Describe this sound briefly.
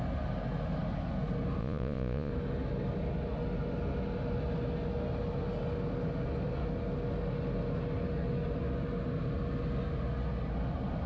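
Steady, loud mechanical rumble with a constant mid-pitched hum, from the ventilation hood's fan over a long arrosticini skewer grill.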